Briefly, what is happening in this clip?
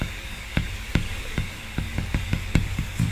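A stylus tip tapping and scratching on an iPad's glass screen while handwriting a word: a quick, irregular run of light clicks over a faint low hum.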